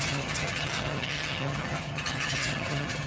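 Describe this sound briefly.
Wire shopping cart rolling along a store floor.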